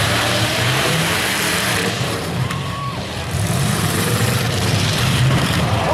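Several demolition derby pickup trucks running hard, engines revving as they push and ram each other, with a short lull in the noise about two seconds in.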